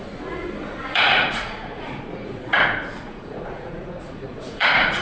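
Kitchen knife chopping a carrot on a wooden cutting board: three sharp knocks of the blade on the board, about one and a half to two seconds apart.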